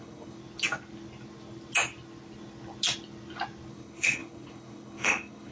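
Lip and tongue smacks while tasting a sip of soda: five sharp mouth clicks, about one a second.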